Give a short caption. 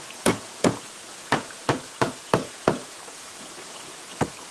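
Hammer nailing wooden shingles onto a roof.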